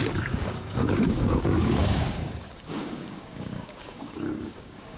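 Low growls and grunts from large wild animals, loud over the first two seconds and then dying away to faint, scattered sounds.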